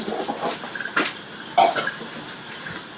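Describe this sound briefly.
A man coughing a few short times.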